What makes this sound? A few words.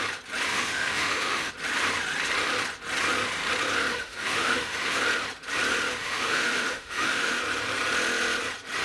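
quilting machine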